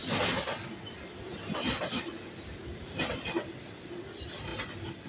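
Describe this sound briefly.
Double-stack intermodal well cars rolling past: a steady rumble of steel wheels on rail with irregular clacks as the wheels cross rail joints.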